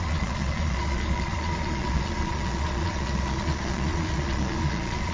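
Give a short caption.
Steady machine running: a low rumble with a steady higher whine over it.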